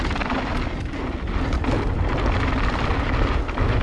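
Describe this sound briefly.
A mountain bike rolling down a dirt singletrack: wind buffeting the microphone, tyre noise on loose dirt, and scattered knocks and rattles from the bike over bumps.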